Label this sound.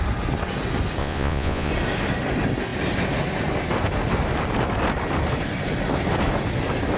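freight train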